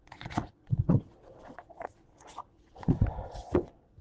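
2018 Panini Immaculate Baseball cardboard box being slid from its sleeve and opened by hand: scraping and rustling of cardboard in short bursts, with a few soft knocks, busiest about a second in and again near the end.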